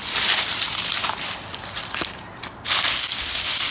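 Dry leaves and plant debris of a compost pile rustling and crackling as they are scooped up by hand and tossed onto the heap, with a short lull about two and a half seconds in.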